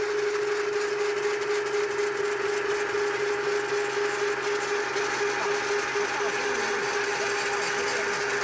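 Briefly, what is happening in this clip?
Electric rotary rock drill running, its motor and gearbox humming at one steady pitch as the spiral auger rod turns into the earth bank.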